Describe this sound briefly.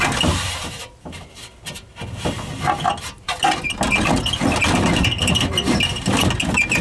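Air handler's sheet-metal blower assembly being slid out of its cabinet: irregular scraping and clanking of metal on metal.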